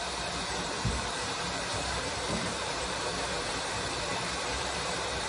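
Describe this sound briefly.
Steady rush of water running in a bathtub.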